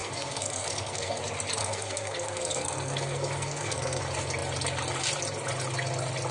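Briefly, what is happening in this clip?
Water splashing and trickling into a tarpaulin fish pond, steady, with a low hum underneath.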